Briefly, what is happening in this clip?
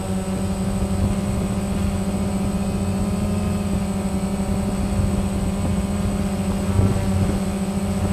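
DJI Phantom quadcopter's motors and propellers whirring steadily in flight, heard right at the airframe from the onboard camera.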